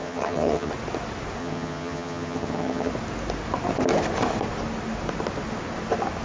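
Small cardboard box handled and opened by hand: faint scrapes and taps of fingers on the cardboard, with a short cluster of sharper clicks and crinkles about four seconds in.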